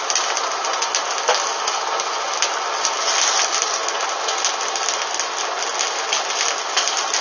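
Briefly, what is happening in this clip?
Small flames burning along hanging dark strips: a steady low hiss dotted with many small crackles and a few sharper snaps.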